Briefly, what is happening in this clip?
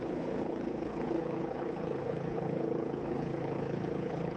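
Rotorcraft in flight.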